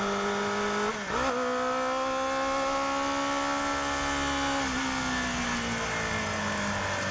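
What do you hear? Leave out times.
Yamaha FZR250R's small, high-revving inline-four engine pulling uphill, its pitch rising and falling with the throttle through the bends.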